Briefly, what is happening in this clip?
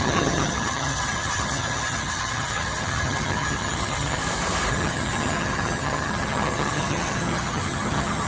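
Heavy vehicle engine noise over a steady background of traffic.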